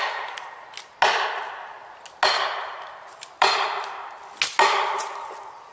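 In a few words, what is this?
chainsaw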